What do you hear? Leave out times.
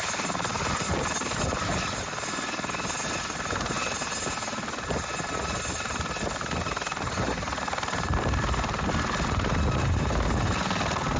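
A Gazelle SA342J helicopter hovering, its Turbomeca Astazou XIVH turboshaft running at hover power just after a compressor wash. The turbine's steady high whine rides over the main rotor's chop.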